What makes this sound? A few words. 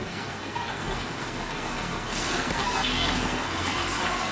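truck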